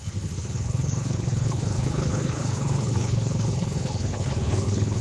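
A low, steady engine rumble, growing louder about a second in and holding.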